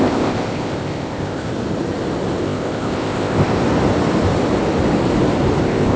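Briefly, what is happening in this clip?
Small ocean waves breaking and washing up onto a sandy beach, the rush of surf swelling and fading with each wave.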